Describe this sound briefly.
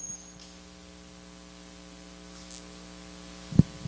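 Steady electrical mains hum from a handheld microphone and sound system.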